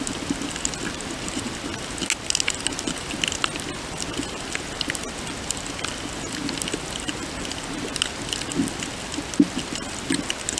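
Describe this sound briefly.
Underwater coral-reef ambience: scattered sharp clicks and crackles over a faint steady hum, with a few louder snaps.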